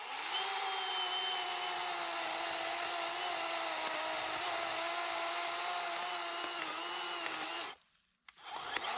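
A Worx 40-volt battery electric chainsaw spins up and cuts into the trunk of a still-living poplar. Its motor whines steadily, the pitch dipping slightly under load, for about eight seconds before stopping suddenly. A brief second burst follows near the end.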